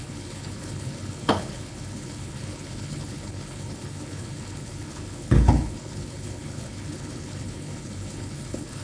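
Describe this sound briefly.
Wooden spatula stirring a simmering fish and midin fern soup in an aluminium wok, scraping and knocking against the pan: a few single knocks.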